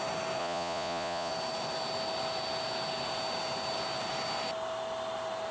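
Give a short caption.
Hart vacuum cleaner running with a steady whine while small wooden buttons click and clatter up its nozzle.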